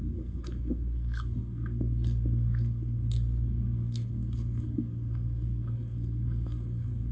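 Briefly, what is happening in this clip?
Close-up chewing and biting of fried food, with small wet mouth clicks scattered throughout.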